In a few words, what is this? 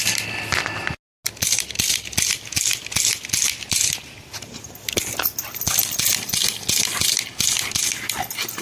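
toy gun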